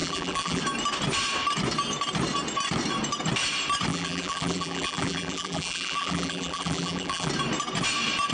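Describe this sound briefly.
Mechanical punch press cutting steel plates.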